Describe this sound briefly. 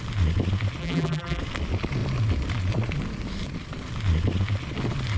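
Mountain bike rolling along a dirt trail.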